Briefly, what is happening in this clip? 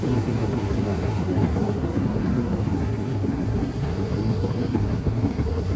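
Passenger train running on the rails, a steady rumble heard from on board.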